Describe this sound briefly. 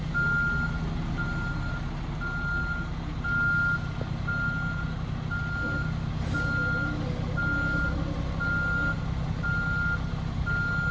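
Mack LE side-loader garbage truck's diesel engine running.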